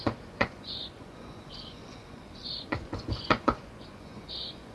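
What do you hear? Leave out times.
Light taps and knocks of a large bottle top being dabbed in black acrylic ink and pressed onto paper, in small clusters.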